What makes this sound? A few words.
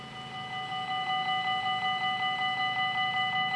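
crossing bell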